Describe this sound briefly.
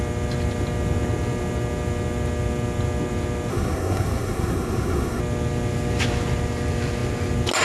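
Low steady hum with a few faint ticks as the crankshaft key is worked into the slot of the bottom timing-belt sprocket.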